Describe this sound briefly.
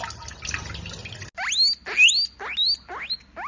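Water running from a kitchen tap, splashing into cupped hands and a steel sink while a small songbird is bathed.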